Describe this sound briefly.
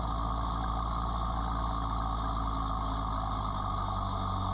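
Off-road 4x4 engine running steadily, its low note shifting a few times.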